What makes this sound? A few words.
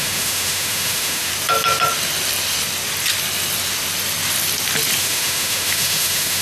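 food mixing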